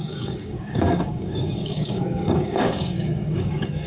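Sliced onions and chopped green chillies being squeezed and mixed with salt by hand on a glass plate: soft squishing and rustling, with a few sharp clicks.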